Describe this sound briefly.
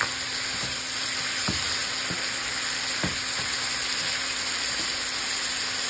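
Curry sauce of coconut milk sizzling and bubbling hard in a frying pan with pieces of snow crab, as the liquid boils down and thickens. The sizzle is steady, with a few scattered small pops.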